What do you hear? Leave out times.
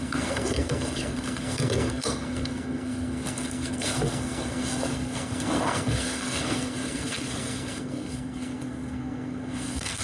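Rustling and handling noises with several sharp knocks.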